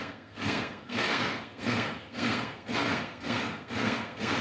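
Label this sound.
hand saw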